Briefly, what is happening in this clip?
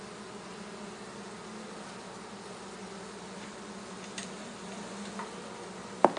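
A swarm of honey bees buzzing, a steady low hum.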